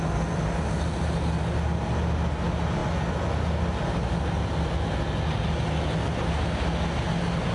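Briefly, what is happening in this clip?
Komatsu PC5500 mining excavator and the haul truck it is loading running together: a loud, steady, deep engine drone with an even hum, unchanging as the excavator swings and works its bucket.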